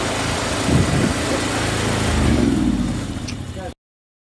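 An engine running steadily at idle, then cutting off abruptly about three and a half seconds in.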